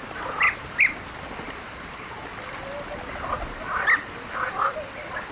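Short animal calls over a faint steady background: two sharp calls about half a second in, then a cluster of quicker calls around three and a half to four and a half seconds in.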